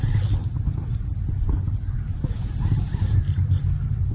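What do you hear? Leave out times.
Insects buzzing steadily at a high pitch, like crickets, over a continuous low rumbling noise.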